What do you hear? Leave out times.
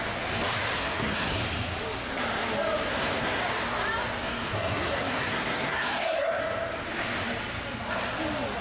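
Ice hockey game sound in an arena: a steady scrape of skates on the ice, with sharp clacks of sticks and puck against sticks and boards throughout, and players and spectators calling out now and then.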